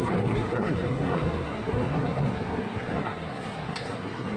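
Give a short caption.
Steady rumble of a moving road vehicle heard from inside its cabin.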